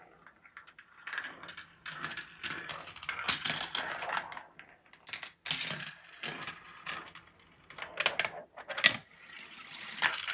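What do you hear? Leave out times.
Marbles running through a GraviTrax plastic marble run: a near-continuous irregular rattle of rolling, with many sharp clicks and clacks as they drop through pieces and set off hammers, cannons and switches.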